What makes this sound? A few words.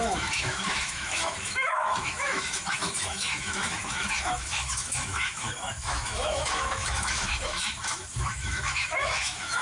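puppy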